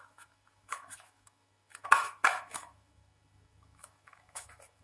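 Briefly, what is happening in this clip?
Hard plastic toy packaging being handled and fitted together.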